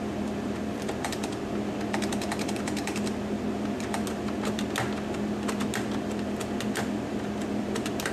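Keys being pressed one at a time on a computer keyboard: unhurried, unevenly spaced keystroke clicks, about two a second, over a steady low hum.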